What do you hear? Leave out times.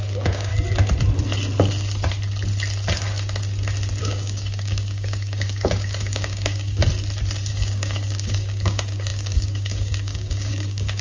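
Scallion segments sizzling and crackling in hot oil in a nonstick frying pan, stirred with a spatula, to bring out their fragrance before the eggs go in. A steady low hum runs underneath.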